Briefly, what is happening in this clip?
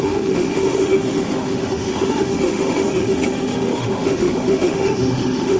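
Large-format 3D printer running a print: its stepper motors whir continuously as the gantry and print head move, a steady hum that wavers constantly with the head's changes of direction.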